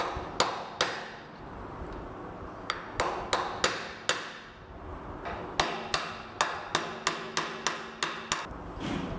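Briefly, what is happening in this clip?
Hammer striking a screwdriver set against the steering stem adjusting nut of a Suzuki GS150, knocking the nut loose: sharp metallic strikes in three runs.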